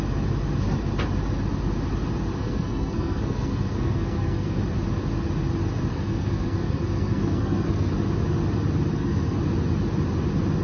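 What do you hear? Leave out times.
Diesel limited express train running at speed: a steady low rumble of engines and wheels on the rails.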